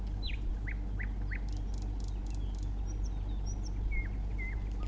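Birds chirping in the background: five quick falling chirps in the first two seconds, then a few short whistled notes in the second half, over a steady low hum.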